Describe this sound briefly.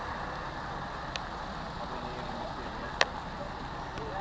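A vehicle engine idling steadily under a murmur of people's voices, with scattered clicks.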